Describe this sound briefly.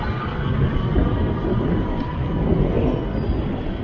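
Wind buffeting the camera microphone over the road rumble of a vehicle pulling away.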